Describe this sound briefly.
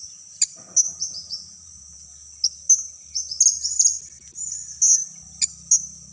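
Blue-crowned hanging parrot (serindit) calling as a decoy lure.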